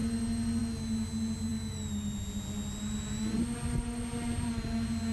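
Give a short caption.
Tricopter's electric motors and propellers whining steadily, the pitch shifting slightly up and down with throttle.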